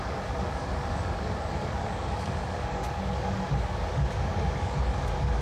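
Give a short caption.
Outdoor car-show ambience: irregular low rumbling gusts on the microphone, a steady hum, and indistinct voices. The background shifts abruptly several times.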